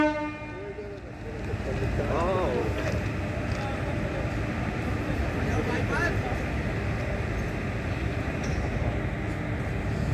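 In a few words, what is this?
train horn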